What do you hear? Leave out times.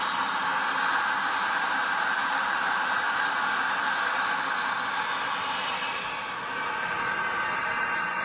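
SWB Mamba model jet turbine running on the ground in a BVM F-16 model: a loud steady jet hiss and whine.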